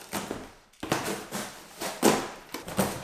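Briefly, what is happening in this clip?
Cardboard shipping box being cut and torn open by hand: packing tape and cardboard flaps ripping and scraping in a run of rough, irregular bursts.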